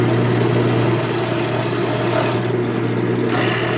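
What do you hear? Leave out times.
Craftsman 12-inch wood lathe running with a steady motor hum while a flat chisel cuts a spinning wooden blank, making a hissing scrape as the blank is turned down to a cylinder.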